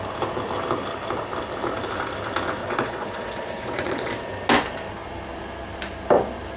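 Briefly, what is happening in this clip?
Water poured from a kettle into a glass French press of ground coffee, the pitch of the pour rising slowly as the press fills.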